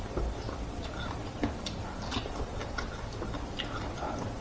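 Close-up chewing of a mouthful of corn on the cob, with small wet mouth clicks at irregular intervals.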